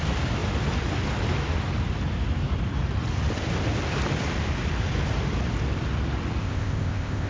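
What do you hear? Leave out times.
Small waves washing onto a sandy shore, swelling and easing now and then, over a steady low rumble of wind on the microphone.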